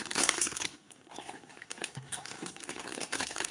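Thin clear plastic bag crinkling and rustling in the hands, busiest in the first second, then lighter scattered handling rustles.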